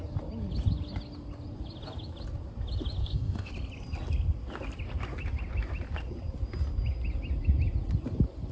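Small birds chirping in quick repeated trills over a low background rumble, with a few knocks of a horse's hooves shifting on a concrete pad.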